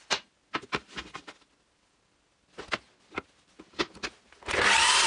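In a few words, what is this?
mitre saw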